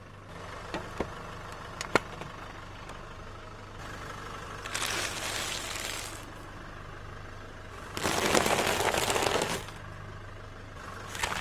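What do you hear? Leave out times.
A car's tyre rolling slowly over objects on asphalt, crushing them: several sharp cracks and crunches, with a few longer bursts of crushing noise.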